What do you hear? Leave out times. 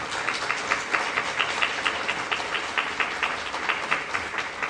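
Audience applause in a lecture hall, many people clapping.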